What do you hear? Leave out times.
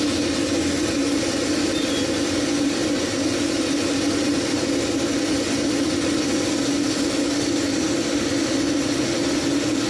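Deep-frying at a street stall: the steady roar of gas burners under two large woks, with battered chicken sizzling in bubbling oil.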